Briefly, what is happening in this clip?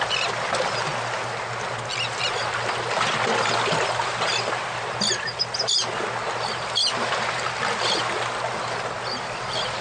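Birds calling over a steady rushing background.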